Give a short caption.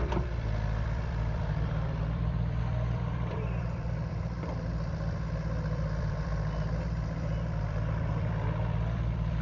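Sumitomo S160 excavator's diesel engine running steadily while its ditching bucket digs through wet mud. A few sharp knocks stand out.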